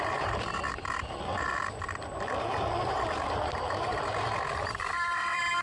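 Radio-controlled Axial SCX10 II scale crawler driving, its electric motor and gears whining. The whine comes and goes with the throttle over a rough, grinding noise.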